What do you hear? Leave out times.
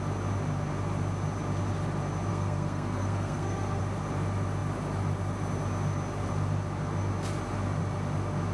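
Steady low electric hum of workshop machinery, a motor or fan, running evenly throughout, with a few faint light clicks.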